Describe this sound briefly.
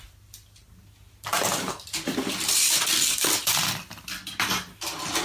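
Small toy cars rolling and rattling down a long segmented plastic track, one run after another.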